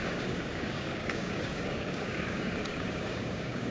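Small stream flowing: a steady, even rush of water.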